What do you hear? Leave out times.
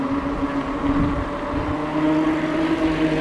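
Giant Stance 2 29er mountain bike rolling along the trail, with a steady hum that slowly rises in pitch over a low rumble.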